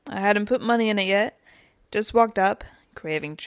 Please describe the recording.
Speech > Solo speech
“The Vending Machine Knows My Name” (surreal / absurd horror / deadpan weird)
A deadpan descent into vending machine madness. Bizarre, slightly creepy, and oddly emotional—perfect for strange audio fiction or voice acting with a twist. Script: It started when the vending machine said my name. I hadn’t put money in yet. Just walked up, craving chips. “Hello, Marcus,” it said. My name’s not on my badge. Not on my shirt. I don’t even go here. Then the screen blinked: “Do you still miss her?” I hit B6. Salt & vinegar. The bag came out already open. Yesterday it offered me forgiveness. Today it offered a knife and a choice. I think it’s trying to help. The weird part? The chips are still really good.
Script, absurd, weirdfiction, surrealhorror